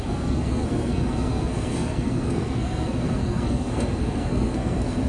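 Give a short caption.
Steady low rumble of outdoor city background noise, with a faint constant hum running through it; no single event stands out.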